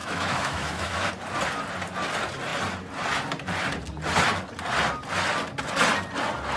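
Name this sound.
dog claws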